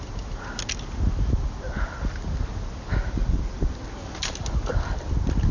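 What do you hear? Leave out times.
Footsteps crunching through dry leaf litter.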